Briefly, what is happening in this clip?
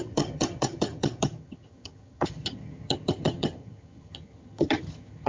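Two long stretches of loud, steady hissing noise that start and stop abruptly.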